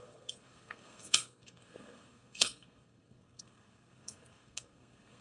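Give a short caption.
Scattered soft clicks and a few sharper knocks with quiet gaps between.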